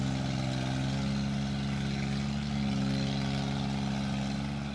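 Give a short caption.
Diesel engine of a tracked rice combine harvester working through deep mud, its revs sagging and picking back up several times as it struggles under the load.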